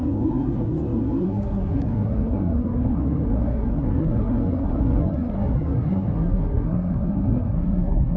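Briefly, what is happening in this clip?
Nissan 350Z's naturally aspirated 3.5-litre VQ35DE V6, heard from inside the cabin under acceleration.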